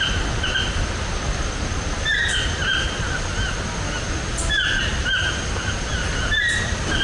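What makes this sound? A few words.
bird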